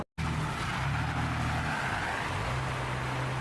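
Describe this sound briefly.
SUV engine running as it drives through flooded road water, over a steady hiss of spray and rain.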